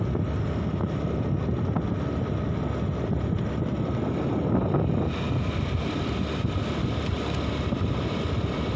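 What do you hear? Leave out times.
Steady running noise of a motor vehicle on the move, engine and road noise together.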